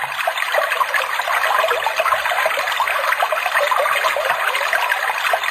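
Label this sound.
alarm clock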